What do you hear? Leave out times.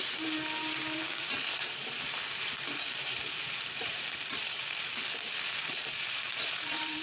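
Chicken fried rice sizzling in a black wok on high flame while a perforated metal spatula stirs and tosses it fast, scraping against the pan in quick, irregular strokes over a steady hiss.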